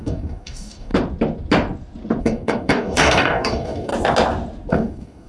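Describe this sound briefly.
Table football game in play: an irregular run of sharp plastic-and-metal knocks as the figures strike the ball, the ball hits the table walls and the rods are jerked.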